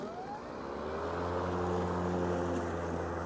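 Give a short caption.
SKIL 40V brushless cordless lawn mower starting up.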